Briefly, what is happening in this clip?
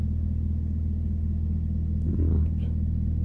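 Steady low hum made of several tones.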